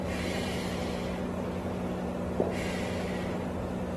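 A person breathing hard with the effort of dumbbell chest presses: two breaths, one at the start and one near the end, with a faint click just before the second, over a steady low hum.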